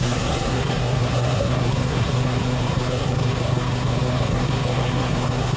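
Scania P360 truck's diesel engine idling steadily, heard from inside the cab, with a brief hiss right at the start.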